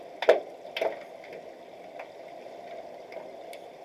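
Underwater hockey game heard through the water of a pool: a steady underwater hum, with two sharp knocks about half a second apart near the start and a few faint ticks after, like sticks and puck striking.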